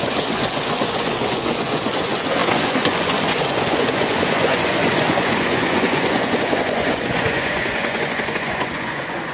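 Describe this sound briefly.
Gauge 1 live-steam model locomotive running with its train.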